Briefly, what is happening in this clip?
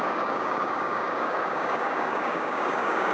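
Two SNCF BB 75300 diesel-electric locomotives coupled in multiple, passing along the platform with their diesel engines running; a loud, steady mechanical noise.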